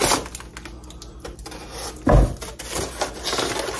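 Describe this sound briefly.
Cardboard shipping box being cut open with a knife and torn apart by hand: tape and cardboard tearing, scraping and crinkling in many short strokes, with a few sharper knocks.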